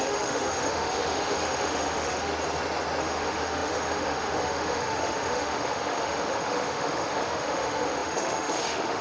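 FAUR LDH diesel-hydraulic shunting locomotive's diesel engine running steadily as it moves slowly with a train of hopper wagons, with faint high wheel squeals from the rails. The deepest part of the engine drone drops away about halfway through, and a short hiss comes near the end.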